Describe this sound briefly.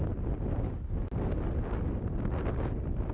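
Wind rushing over a helmet-mounted action camera's microphone on a fast mountain bike descent, mixed with tyre noise on a dirt trail. Irregular knocks and rattles come from the bike going over bumps.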